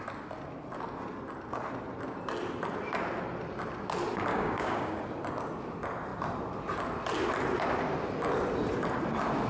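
Table tennis rally: a long run of sharp ball clicks, a few each second, as the ball is struck by the rackets and bounces on the table.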